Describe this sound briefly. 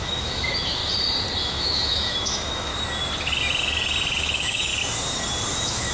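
Rainforest ambience: a steady rush of falling water under a chorus of insects, with thin steady high trilling tones and scattered chirps.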